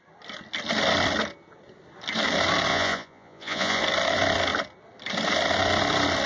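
Industrial single-needle lockstitch sewing machine stitching a folded fabric strip. It runs in four short bursts of about a second each, with brief stops between them.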